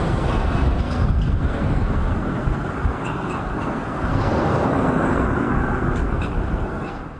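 Street ambience: steady road traffic noise with a heavy low rumble, dipping briefly near the end.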